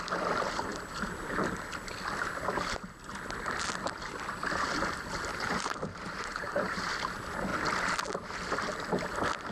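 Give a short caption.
Choppy sea washing over the bow and deck of a sea kayak, a steady rush of water broken by repeated sharp splashes and slaps as waves hit the hull.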